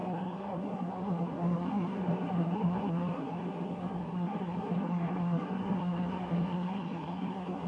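Passenger train coaches rolling along the track: a steady running noise of wheels on rails, with a low hum underneath.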